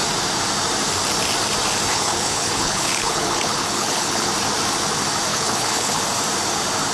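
Steady rushing background noise, even and unchanging, with two faint ticks about three seconds in.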